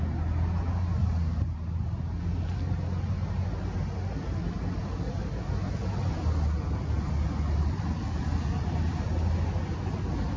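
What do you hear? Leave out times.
Diesel engines of two BNSF freight locomotives running as they pull a string of boxcars past, a steady low rumble.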